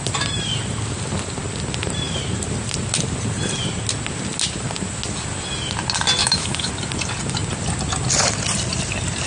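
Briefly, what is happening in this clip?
Water poured from a plastic bottle into a small metal cook pot, with sharp crackling pops from a wood campfire scattered throughout.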